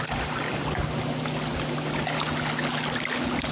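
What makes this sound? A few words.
motorboat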